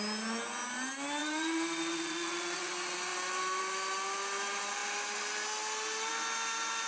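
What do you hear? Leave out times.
Brushless motor and drive shaft of a Joysway US-1 RC boat on a 4S LiPo, run out of the water.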